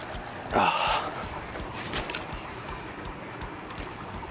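A short excited shout about a second in, then a single sharp click, over steady outdoor noise.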